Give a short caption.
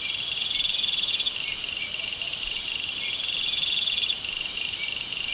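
Night-time insect chorus.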